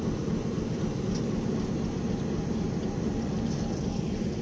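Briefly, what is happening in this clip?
Diesel locomotive engine running steadily as the train pulls away, a continuous low rumble.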